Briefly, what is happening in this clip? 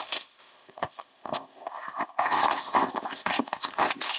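Plastic wrap and card-box packaging crinkling, tearing and rustling as a sealed box of trading cards is opened and the cards inside are handled.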